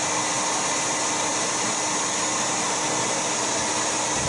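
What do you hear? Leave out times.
Bee vacuum running steadily, its suction motor drawing honey bees off a glove into the hose, with a few soft low knocks from handling.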